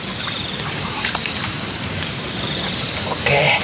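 Low rumble of wind on the microphone over steady insect chirping. A few faint clicks come from handling the set line at the water's edge, and a short grunt-like vocal sound comes near the end.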